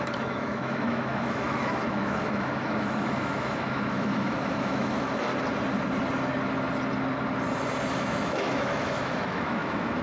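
Truck-mounted loader crane with a scrap grapple running steadily on its engine and hydraulics, with a sharp knock about five and a half seconds in and a louder one about eight and a half seconds in.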